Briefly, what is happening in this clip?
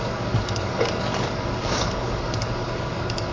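Scattered light clicks from a computer mouse and keyboard, a few at a time with pauses between, over a steady faint hiss and hum.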